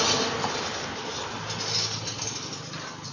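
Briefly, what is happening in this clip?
A motor vehicle passing on the road.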